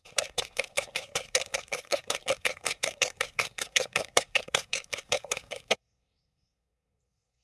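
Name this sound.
whisk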